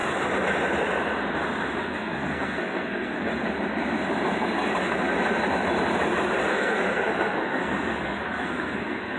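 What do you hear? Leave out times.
Loaded grain hopper cars of a freight train rolling past close by, a steady loud rumble and clatter of steel wheels on rail.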